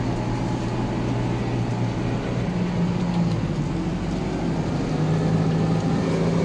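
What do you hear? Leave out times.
Massey Ferguson tractor engine running steadily under ploughing load, heard from inside the cab; the engine note shifts in pitch a few times.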